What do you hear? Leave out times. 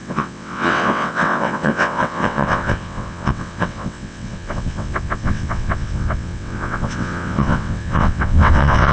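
Knocks, clicks and scraping rumble of handling noise on a boat-mounted action camera as a fish is played and netted, in uneven bursts with two quieter lulls.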